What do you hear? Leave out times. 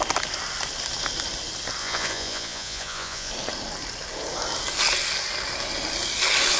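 Raw diced chicken pieces sizzling in hot oil in a paella pan as they are laid in one by one.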